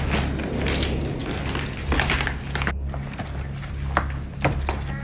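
Footsteps crunching over plaster debris and rubble on a floor, with scattered crackles, over a steady low hum.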